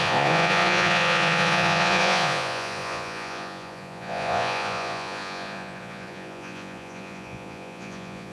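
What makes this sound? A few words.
chainsaw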